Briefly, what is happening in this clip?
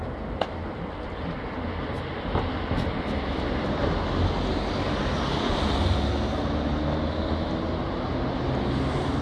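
Street traffic noise: a steady rumble and hiss of passing road vehicles.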